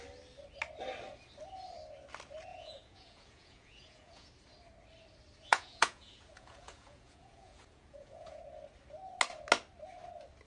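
Hard plastic toy dishes clacking as they are set down on a cloth, in three pairs of sharp clicks: near the start, about five and a half seconds in, and about nine and a half seconds in. A bird coos in the background.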